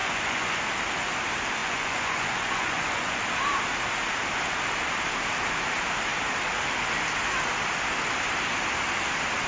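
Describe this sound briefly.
Heavy downpour: a loud, steady hiss of rain.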